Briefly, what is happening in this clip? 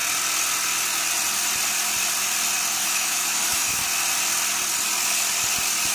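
Sawzall reciprocating saw, fitted with a dull blade, running steadily without a break as it cuts through a rusted, seized sway bar end link bolt and spacer.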